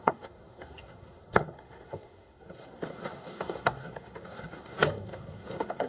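Engine accessory drive belt being worked off its pulleys by hand, with scattered clicks and knocks and rubbing between them.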